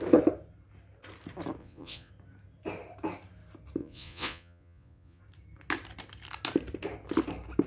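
Plastic shrink-wrap on a smartphone box crinkling and tearing as it is slit with a box cutter and pulled off, in a string of short irregular crackles that come thicker near the end, along with the light handling of cardboard boxes.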